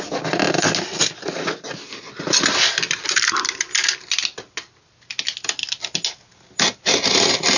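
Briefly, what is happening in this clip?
Cardboard shipping box being cut and torn open with a utility knife: irregular scraping, ripping and sharp taps.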